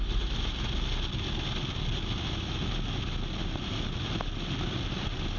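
Citabria light plane's piston engine and propeller running steadily under power, with wind rushing over an outside-mounted camera, as the plane rolls down the runway at the start of its takeoff.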